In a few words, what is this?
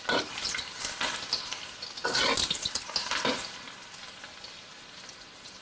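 frying garlic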